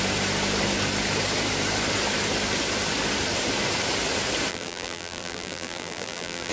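Shallow stream water running steadily over rocks, an even rushing hiss. A faint low hum lies under it and fades out about three and a half seconds in.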